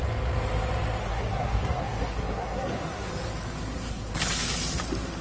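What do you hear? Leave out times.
Hyundai R150L Smart Plus crawler excavator working: its diesel engine runs steadily under load with a held whine.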